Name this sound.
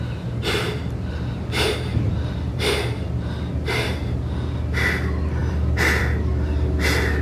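breathing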